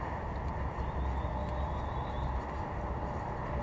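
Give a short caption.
Horse cantering on a sand arena, its hoofbeats soft over a steady low rumble.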